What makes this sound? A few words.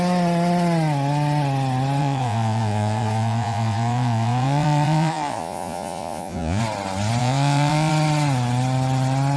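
chainsaw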